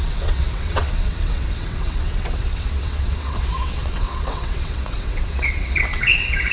Birdsong, Sony PCM D50 + Soundman OKM II
北投區, 台北市 (Taipei City), 中華民國, June 2012